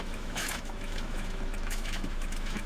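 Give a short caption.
Handling noise in a car cabin.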